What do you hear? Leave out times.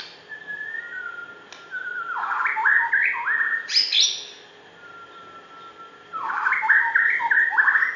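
Bornean white-rumped shama (murai batu) singing: soft drawn-out whistles.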